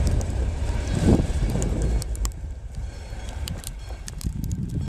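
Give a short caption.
Passenger train of coaches passing close by.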